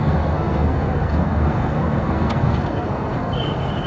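A steady low engine rumble, easing slightly in the second half, with a faint single click about halfway through.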